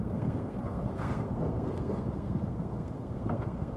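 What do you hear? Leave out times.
Steady low outdoor rumble with wind buffeting the microphone.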